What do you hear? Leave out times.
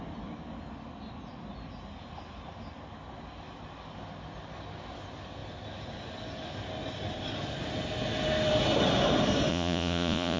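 Oslo Metro MX3000 train approaching and running over a level crossing. A low rumble grows louder.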